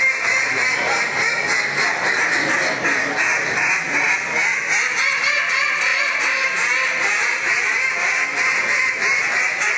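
Two hand-held duck calls blown at once in a two-man 'meat' duck-calling routine, a realistic imitation of live ducks: a dense, rapid stream of quacks and chatter with no pauses.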